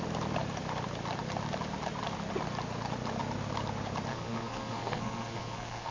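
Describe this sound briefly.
Hooves of many horses clip-clopping on a tarmac road as a group walks along, with a car driving past close by.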